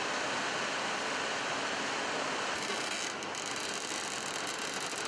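Tyre-recycling machinery running loud and steady as a scrap tyre is worked. From about halfway, a harsher grinding with irregular clicks joins in.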